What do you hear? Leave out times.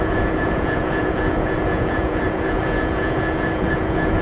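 Class 66 diesel-electric locomotive idling at a standstill, its EMD two-stroke V12 giving a steady drone with a thin constant whine over it.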